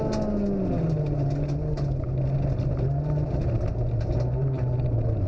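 Toyota Corolla AE82 FXGT's 4A-GE twin-cam four-cylinder engine heard from inside the rally car on gravel. The revs drop about half a second in, then hold lower and ease slowly down, over a steady road rumble with stones ticking against the car.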